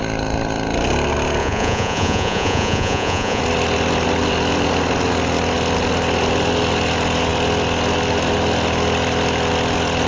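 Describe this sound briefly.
Small gasoline engine of lawn equipment running.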